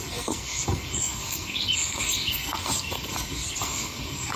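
Outdoor ambience with birds chirping, their short calls sounding on and off, over a steady low background hiss. A few soft knocks sound now and then.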